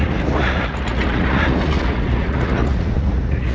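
Wind buffeting the microphone on a fast mountain bike descent, a steady low rumble with tyre noise from the hard-packed dirt trail underneath.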